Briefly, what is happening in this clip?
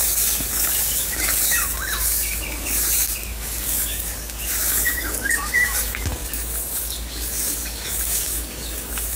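Distant nightingale singing faintly.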